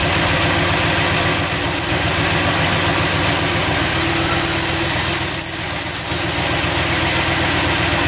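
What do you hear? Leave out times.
A 1998 Chevy Silverado 2500's 5.7-litre V8 idling steadily at about 800 rpm. The idle stays high instead of dropping because the engine is sucking air through a leaking intake manifold gasket via the crankcase.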